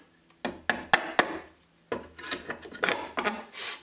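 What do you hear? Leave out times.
Hammer blows on a tool driven between the slats of an old, weathered log-framed wooden swing to pry it apart. The knocks come irregularly with short pauses.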